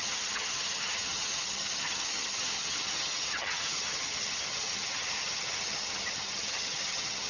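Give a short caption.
Hot-air plastic welder giving a steady hiss of hot gas from its tip as TPO welding rod is melted onto the tab, with a few faint ticks.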